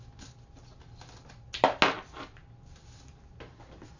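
Clicks, rattles and rustling of a microphone blimp windshield being assembled by hand, with two sharp clattering knocks close together about two seconds in.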